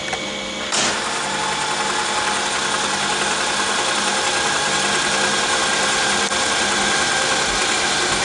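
Telex ACC-4000 cassette duplicator starting up: a sharp click at the start and another about a second in as it engages, then the steady whirring hum of its tape transports running as the cassettes are duplicated.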